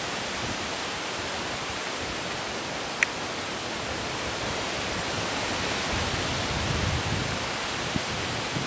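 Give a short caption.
Steady outdoor wind noise: an even rushing hiss.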